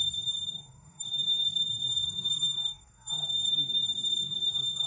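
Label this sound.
buzzer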